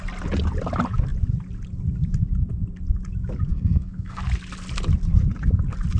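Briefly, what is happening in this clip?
A hooked bass being fought at the surface and swung aboard: water splashing in short bursts over a steady rumble of wind on the microphone.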